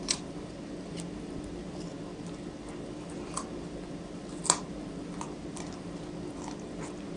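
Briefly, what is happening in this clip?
Wolf pup gnawing on a raw carrot: scattered, irregular sharp crunches as its teeth bite through.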